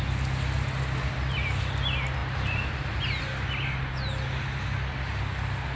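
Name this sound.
vehicle engine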